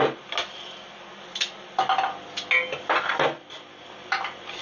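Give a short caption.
Kitchen sink work: a bowl and utensils clink and knock against each other.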